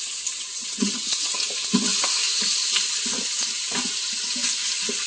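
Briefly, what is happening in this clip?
Chopped onion sizzling in hot oil in the stainless steel inner pot of an Instant Pot, starting suddenly as the onion is scraped in. A wooden spoon knocks and scrapes against the pot as it is stirred.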